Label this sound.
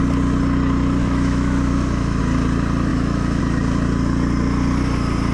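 riding mower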